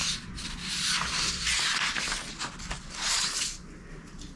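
Paper instruction sheets rustling as they are handled and leafed through: four or five brief swishes, with a sharp crinkle about two seconds in.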